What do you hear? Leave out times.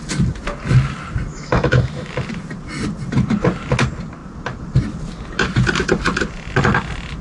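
Screws being driven by hand with a screwdriver into a metal generator connection box on wooden siding.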